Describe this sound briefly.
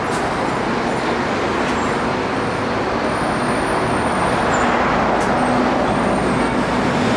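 Daewoo city bus's diesel engine pulling away from a stop, its note rising as it accelerates through the gears, over steady street traffic noise.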